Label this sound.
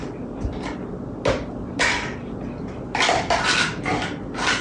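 clatter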